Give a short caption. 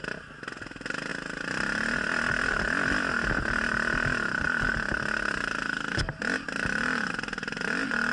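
Off-road motorcycle engine running as the bike is ridden over rough ground, heard from on the bike, its pitch rising and falling as the throttle is worked.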